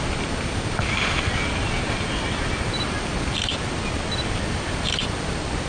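Camera shutter firing twice, two short sharp clicks about a second and a half apart, with a soft knock about a second in.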